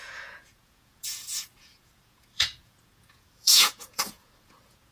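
Handling noises of a plastic acrylic-paint bottle being uncapped over a ceramic plate: soft rustles, a sharp click about two and a half seconds in, then a brief louder scrape and a small click near the end.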